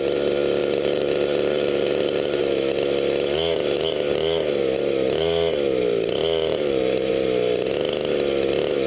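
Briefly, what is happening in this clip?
A 100cc McCulloch MC8 two-stroke kart engine running at low speed, its pitch wavering up and down.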